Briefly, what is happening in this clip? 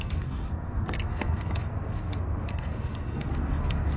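Steady low outdoor rumble, with scattered sharp clicks and knocks of shoes and gear shifting on the rocks of a riverbank.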